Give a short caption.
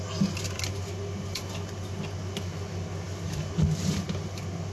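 Copper magnet wire being hand-wound onto a toroidal transformer core.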